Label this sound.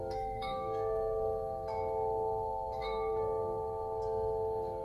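chimes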